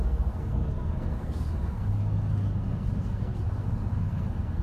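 Low, steady rumble of engine and road noise from inside a moving vehicle on a highway. A deeper hum strengthens about two seconds in.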